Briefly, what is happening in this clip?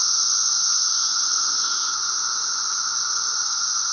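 Dense chorus of 17-year periodical cicadas: a steady, even droning hiss with a lower hum and a higher shrill layer.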